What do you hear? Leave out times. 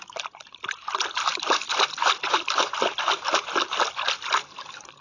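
A hand splashing and sloshing water in a shallow plastic tub while lifting a plastic toy animal out.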